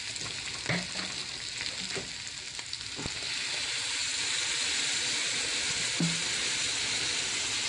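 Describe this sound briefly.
Sliced onions sizzling in hot oil in a frying pan, with a few sharp knocks of a spatula against the pan.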